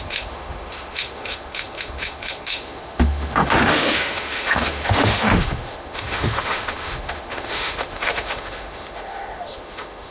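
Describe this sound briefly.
Hand-work handling noise from repairing a foam radio-control model plane with bamboo skewers and a utility knife: scrapes and knocks.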